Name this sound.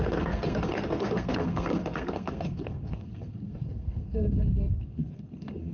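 applause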